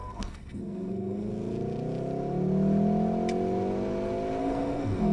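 Car engine accelerating, heard from inside the cabin: its pitch climbs steadily for about four seconds, then drops suddenly at a gear change and holds.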